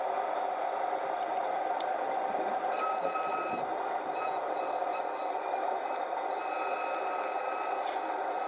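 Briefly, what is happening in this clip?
Steady underwater rush of rising bubbles.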